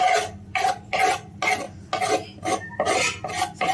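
Kitchen knife chopping a pile of fresh leafy greens on a wooden board. The chops come as a steady series of short strokes, about two a second.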